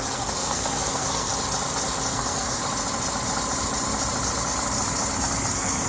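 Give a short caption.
DAF XF106's Paccar MX-13 six-cylinder diesel engine idling steadily, with a constant high hiss over it.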